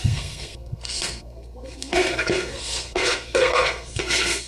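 A spoon scraping and knocking against a bowl and a metal saucepan as whipped cream is scooped out. There are several short clicks and scrapes at uneven intervals.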